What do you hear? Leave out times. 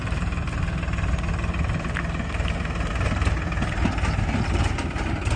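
Powertrac Euro 50 tractor's diesel engine running steadily under load while it drives a rotavator through dry soil.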